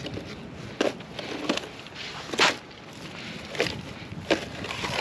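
Footsteps crunching through dry grass and dead brush, with sharp snaps of dry stems and twigs about once a second; the loudest snap comes about two and a half seconds in.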